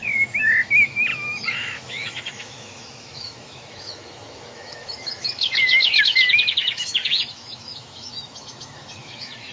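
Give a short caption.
A songbird singing.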